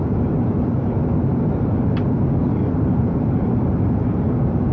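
Steady cabin noise of an Airbus A330-200 in descent: the low, even drone of its GE CF6-80E1 engines and the airflow around the fuselage, heard from inside the passenger cabin. A single light click sounds about one and a half seconds in.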